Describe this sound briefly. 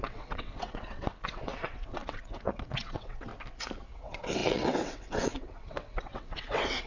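Close-miked chewing and wet mouth clicks of someone eating saucy rice and braised eggplant from a spoon.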